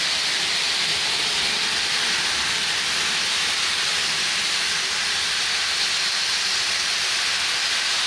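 Several battery-powered Power Trains toy trains running at once on plastic track, their small motors and wheels blending into one steady, even whirring hiss.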